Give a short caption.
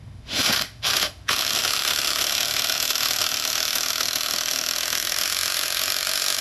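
Cordless impact driver sinking a masonry screw through a metal post base bracket into a concrete slab. It gives several short bursts.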